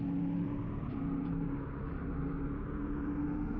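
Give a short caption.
Designed fantasy/sci-fi ambience for anti-matter energy.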